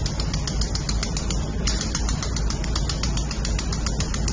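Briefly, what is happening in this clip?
Pulsed laser welder firing a rapid, even train of sharp ticks, one for each laser pulse striking the metal as it welds a seam.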